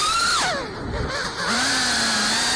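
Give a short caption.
FPV quadcopter's brushless motors and propellers whining in flight, the pitch rising and falling with the throttle.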